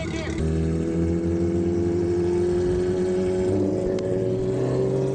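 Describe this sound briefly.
Nissan 370Z's V6 engine heard from inside the cabin through an aftermarket exhaust, running steadily while driving.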